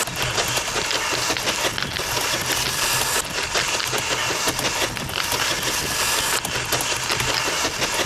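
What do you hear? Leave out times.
A layered sound-design mix of recorded clips playing back: train-station ambience under a running stream of typing clicks, with flapping-leaves rustles mixed in, at a steady, even level.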